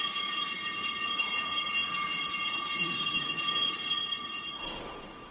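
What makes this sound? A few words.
altar bell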